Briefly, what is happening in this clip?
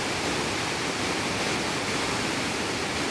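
Waterfall rushing steadily as water pours over tiered rock ledges, with a few momentary breaks in the sound.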